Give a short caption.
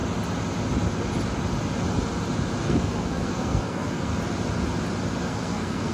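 Tractor-driven feed mixer wagon working hay, a steady machine running noise with an even low engine hum.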